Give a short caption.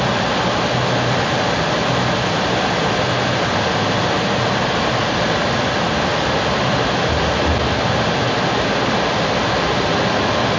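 Anycubic Kobra 2 Neo 3D printer's cooling fans running with a steady, even whir while the nozzle heats up before extruding filament.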